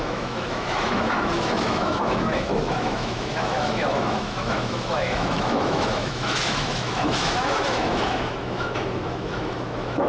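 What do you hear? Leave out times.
Candlepin bowling alley sound: a ball rolling down the lane.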